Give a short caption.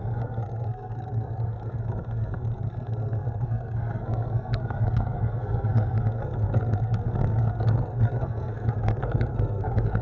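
Road bike riding along a rough, patched asphalt road, heard through a handlebar-mounted camera.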